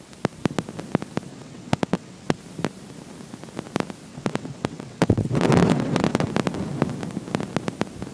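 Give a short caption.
Irregular sharp clicks and soft low thumps.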